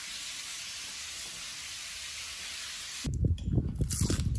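Steady hiss of frying oil sizzling. About three seconds in, it cuts off abruptly to close-up, irregular crunching and chewing of a piece of batter-fried crayfish, the loudest part.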